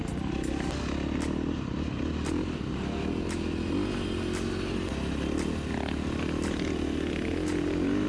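KTM single-cylinder four-stroke dirt bike engine running hard through sand, its pitch rising and falling as the throttle is worked, with sharp ticks now and then.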